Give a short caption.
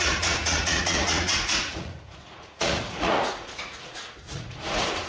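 Hammering and knocking on a wooden ceiling frame during demolition work: irregular knocks and thuds.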